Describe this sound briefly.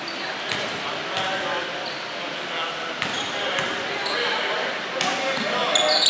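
Basketball bouncing on a hardwood gym floor with repeated sharp thuds, echoing in a large hall, with players' voices calling out on the court.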